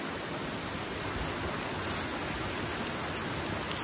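Thick slices of pork neck sizzling on hot elvan stones in a wire grill basket over a wood fire: a steady, even hiss.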